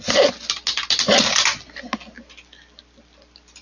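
Computer keyboard typing: a quick run of keystrokes over the first couple of seconds, then a few sparse clicks.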